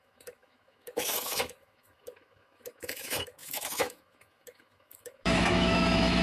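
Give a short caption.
Small disc-type branch chipper cutting a branch as it is fed in.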